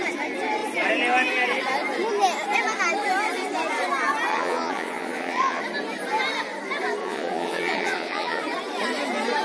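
Many children talking over one another in a steady, overlapping chatter, with no single voice standing out.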